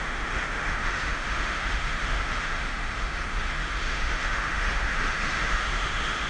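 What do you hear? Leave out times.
Steady rush of wind over the microphone of a camera on a bicycle speeding downhill, with low tyre and road rumble beneath. It swells and eases a few times.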